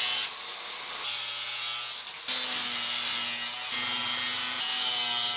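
Handheld electric power tool running steadily as it works the deck edge of a small sailboat: a continuous gritty hiss over a motor hum. The load and pitch shift a few times as the tool bites and eases off.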